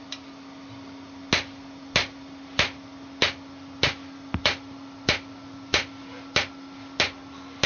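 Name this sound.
hammer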